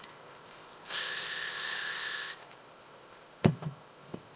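Aerosol can of Got2b Glued freeze spray hissing in one steady burst of about a second and a half as it is sprayed onto the hair, followed by a few light knocks.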